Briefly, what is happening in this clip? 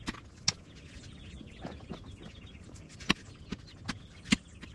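A long-handled digging tool jabbed into rocky soil to dig a post hole.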